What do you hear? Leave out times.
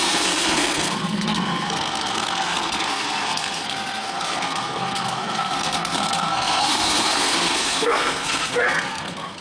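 Electric motor and gearbox of a Tamiya Knight Hauler RC truck whining.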